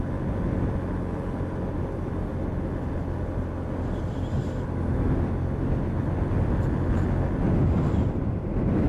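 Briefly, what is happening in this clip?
Motorcycle engine running on the move, rising in pitch several times as it accelerates, under a steady rush of wind on the helmet microphone.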